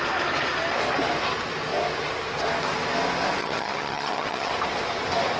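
Jeep crawling over a rough off-road trail: a steady rumble of rattling and creaking with scattered small knocks and clicks, the engine barely heard.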